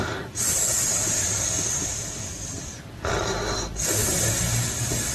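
A person acting out sleep breathing for the book's 'zzzzzz ssssss': a long soft hissing out-breath, a short louder in-breath a little after two and a half seconds in, then another long soft hiss.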